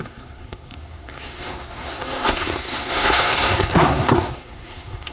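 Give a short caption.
Footsteps and the rustle and knock of fishing tackle being handled and set down on a grassy riverbank, with a few sharp knocks.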